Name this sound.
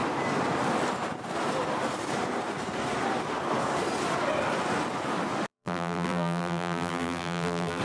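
ambient noise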